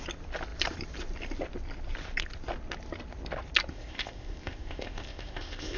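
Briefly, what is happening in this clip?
A person chewing a mouthful of Domino's Brooklyn-style pizza close to the microphone, with irregular crunching clicks throughout.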